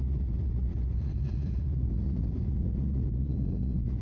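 A 2004 Honda VFR800's V4 engine running at a steady cruise on the move, mixed with a steady rumble of wind on the microphone.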